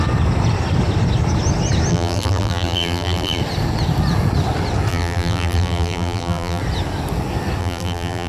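Small birds chirping: many short, quick, falling calls, with one brief held whistle about three seconds in, over a steady low rumble that eases slightly toward the end.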